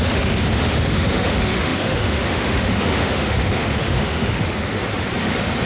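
Wind noise on the microphone over the wash of sea surf: a steady rushing noise with an uneven low rumble.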